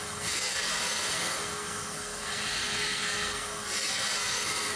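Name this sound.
breathing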